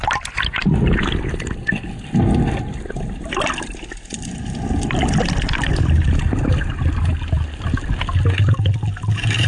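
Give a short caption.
Water gurgling and sloshing around an underwater camera on a speargun, in uneven swells of low rumbling water noise. There are a few sharp clicks.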